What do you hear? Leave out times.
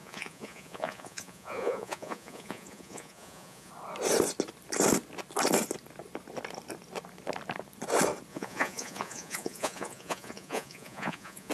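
Close-miked eating of thick curry udon: wet chewing and mouth smacks throughout.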